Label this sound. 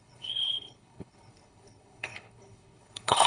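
nuts pouring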